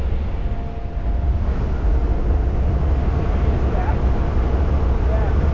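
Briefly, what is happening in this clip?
Steady drone of a jump plane's engine and propeller heard from inside the cabin: a heavy low rumble with a couple of steady whining tones over rushing air noise.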